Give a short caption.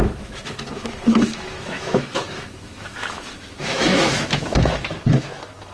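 Wooden cabinet box bumping and sliding as it is carried into a bus and pushed into place: a run of irregular knocks and thumps.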